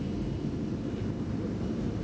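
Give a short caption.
Cabin noise inside a Boeing 737-500 climbing after takeoff: the steady, deep sound of its CFM56-3 turbofan engines and the rushing air, with a few faint steady tones over it.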